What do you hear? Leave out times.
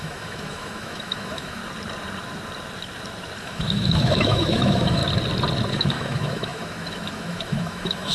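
Scuba diver breathing through a regulator underwater: a short hissing inhalation through the demand valve.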